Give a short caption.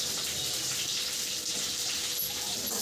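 Hot oil sizzling steadily in a steel kadai as sliced onions are pushed into the tempering.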